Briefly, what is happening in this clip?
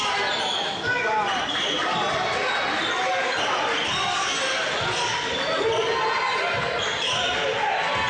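Basketball game in a gymnasium: a ball bouncing on the hardwood court amid many overlapping voices from players and spectators, echoing in the large hall.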